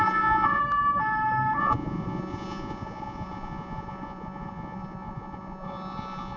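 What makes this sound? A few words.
siren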